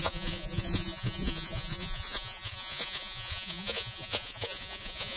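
Chopped onions sizzling in hot oil in a wok. A metal spatula scrapes and taps against the pan as they are stirred, giving repeated short clicks over the steady sizzle.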